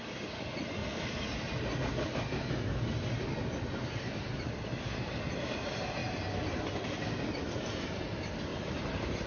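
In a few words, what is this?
freight train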